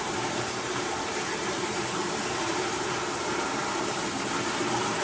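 Steady rush of a stream of water running through a concrete collector culvert.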